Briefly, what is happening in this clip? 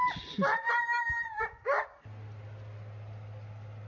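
A dog barking a few times.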